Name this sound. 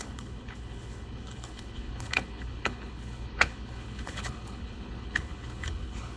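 small parts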